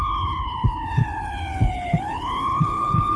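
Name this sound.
siren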